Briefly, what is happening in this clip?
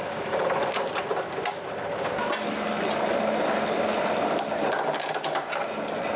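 A small motor-driven machine running steadily.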